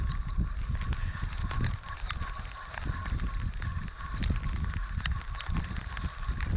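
Strong wind buffeting the microphone, with choppy sea water sloshing around the kayak and scattered light clicks and ticks.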